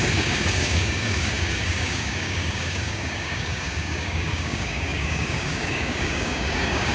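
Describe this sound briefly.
Florida East Coast Railway freight train cars rolling steadily past at close range: a continuous low rumble and rattle of wheels on rail, with a faint steady high whine from the wheels.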